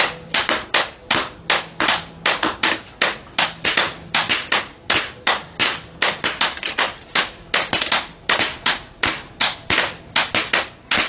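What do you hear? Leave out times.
Hammer blows on a red-hot steel knife blade resting on a post anvil.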